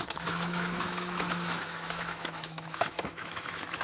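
A sheet of paper rustling and crinkling as it is moved by hand, with many small crackles, over a steady low hum that breaks off and returns.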